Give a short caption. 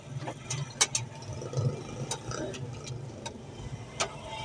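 Scattered light clicks and taps from a hand working the latch and lock linkage inside a car door, over a steady low rumble.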